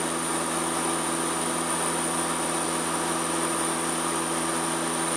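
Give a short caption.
de Havilland Canada Twin Otter's twin PT6A turboprop engines and propellers droning steadily at climb power after takeoff, heard inside the cockpit. It is a constant, even drone made up of several steady tones.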